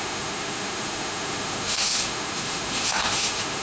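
Two short bursts of rustling and clicking, about two and three seconds in, from the camera being handled and moved, over a steady hiss.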